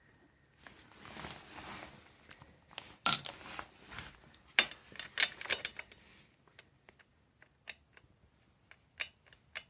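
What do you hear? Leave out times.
A ratchet wrench clicking in quick runs of short, evenly spaced ticks as a spark plug is snugged into a Stihl HS45 hedge trimmer, mixed with handling knocks and rustles.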